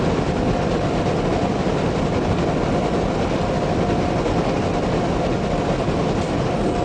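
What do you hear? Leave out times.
Peterbilt semi-truck's diesel engine and road noise heard inside the cab at highway speed, steady and loud.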